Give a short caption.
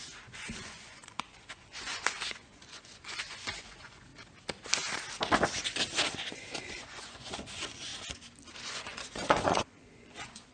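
Sheets of paper rustling as they are handled, unfolded and shuffled, in irregular crackles.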